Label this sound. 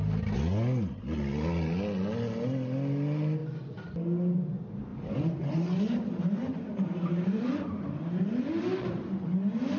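car engine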